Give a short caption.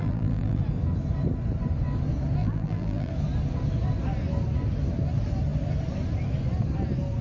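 Outdoor car-meet ambience: a steady low rumble of wind on the microphone and running car engines under scattered crowd chatter.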